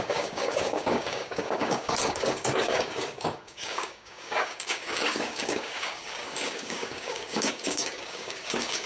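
Plastic-covered hot-glue diamond-painting canvas being handled and rolled back against its curl: irregular crinkles, crackles and soft taps of the plastic film and canvas.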